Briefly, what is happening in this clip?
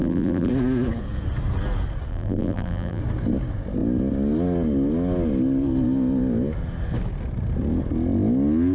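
Motocross dirt bike engine heard from on the bike, revving up and falling off over and over as the rider accelerates, shifts and rolls off through the track's turns.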